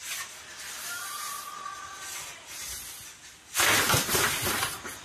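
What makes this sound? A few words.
cat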